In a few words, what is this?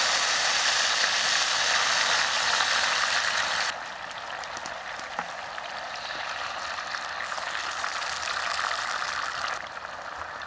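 frying oil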